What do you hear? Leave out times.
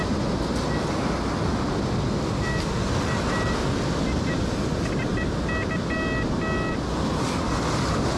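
Surf washing up the beach and wind buffeting the microphone, with short high-pitched beeps from an XP Deus 2 metal detector as its coil is swept over the dig hole, signalling a high-reading metal target.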